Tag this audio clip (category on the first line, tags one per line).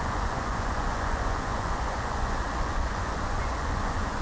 Soundscapes > Nature
alice-holt-forest
natural-soundscape
phenological-recording